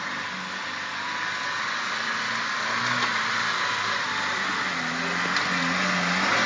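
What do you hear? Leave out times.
Lada Niva's engine running under load as the 4x4 crawls across a steep grassy slope, its note rising and falling with the throttle and growing louder as the car comes closer.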